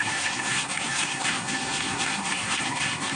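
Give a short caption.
XY-BT-288 three-lane V-fold hand towel folding machine running at speed: a steady hum under a fast, even mechanical clatter.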